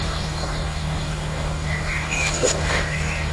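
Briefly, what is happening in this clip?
Birds chirping and peeping in many short high calls over a steady low hum.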